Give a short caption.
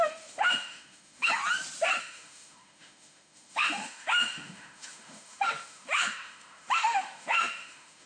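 Deutscher Jagdterrier barking steadily at a wild boar, baying it.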